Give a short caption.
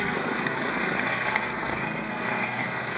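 Eurocopter EC135 twin-turbine helicopter lifting off and climbing away: steady rotor beat with a turbine and shrouded tail-rotor whine, gradually fading as it moves off.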